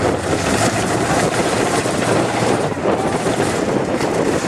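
Chevrolet square-body pickup truck's engine running as the truck churns through a mud and water pit, a steady noisy rumble with no sharp events.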